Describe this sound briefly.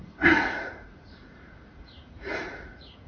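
A person breathing hard while holding a side plank.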